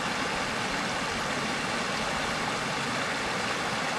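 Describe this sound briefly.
Steady rushing of running water, like a mountain stream.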